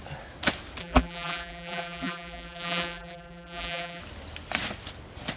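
Knife blade digging and scraping in the soil in a few repeated strokes, with a couple of sharp ticks and short scraping swishes every second or two.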